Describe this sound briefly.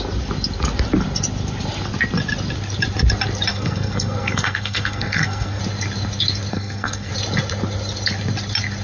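Cat eating dry kibble: a run of faint, irregular crunches and clicks as it chews, over a low steady hum.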